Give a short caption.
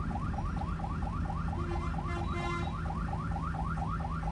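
Ambulance siren heard from inside the moving ambulance over steady engine and road noise.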